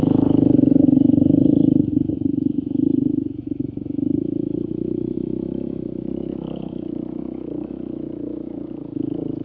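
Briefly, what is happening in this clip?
Off-road dirt bike engine running on a trail, its pitch rising and falling with the throttle.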